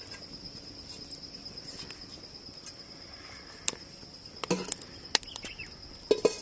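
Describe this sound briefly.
A steady high insect trill runs throughout.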